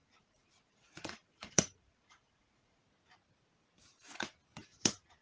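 Magic: The Gathering cards slid one by one from the front of a hand-held stack to the back: soft rustles of card stock, each pass ending in a sharp snap, once about one and a half seconds in and again near the end.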